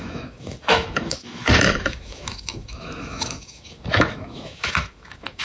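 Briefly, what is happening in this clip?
Sheets of paper being handled on a work surface: rustling and crinkling with scattered taps and knocks.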